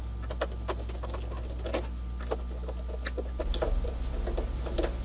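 Small screwdriver backing out a Torx 10 screw from a PS3 Phat's plastic casing: irregular light clicks and ticks of the bit, with hands knocking the plastic shell, over a faint steady low hum.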